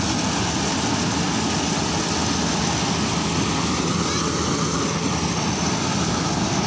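Yanmar rice combine harvester's diesel engine and threshing machinery running steadily while it unloads threshed paddy from its spout into sacks.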